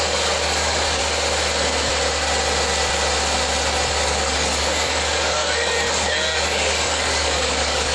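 Excavator's diesel engine running at a steady speed, a constant low drone, while it holds a suspended concrete septic tank.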